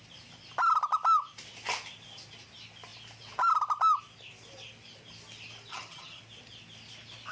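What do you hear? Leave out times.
Zebra dove (perkutut) cooing.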